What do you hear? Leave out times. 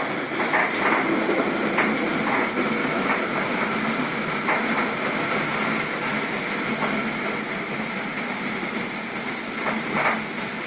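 Restored PCC streetcar running along its rails, heard from inside the car.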